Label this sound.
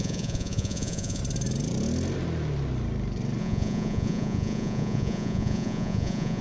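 generator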